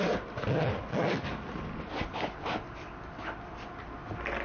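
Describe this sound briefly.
Handling sounds: a scattered run of small clicks, taps and rustles.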